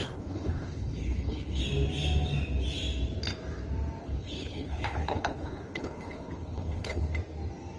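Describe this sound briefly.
Scattered metal knocks and clicks as a toothed gear and other motorcycle engine parts are handled and fitted by hand.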